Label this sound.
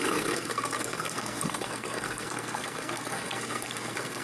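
water dispenser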